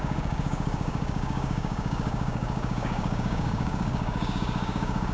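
Yamaha WR250X's single-cylinder four-stroke engine running at low, steady revs as the bike crawls along, a fast, even putter.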